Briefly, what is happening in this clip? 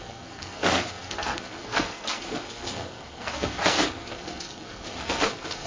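Spanish mastiff puppies moving about and mouthing toys.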